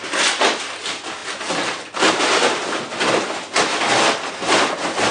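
Brown paper bag rustling and crinkling as it is handled and pushed into a cardboard box, in a run of irregular crackly swells.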